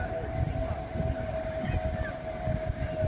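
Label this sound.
hum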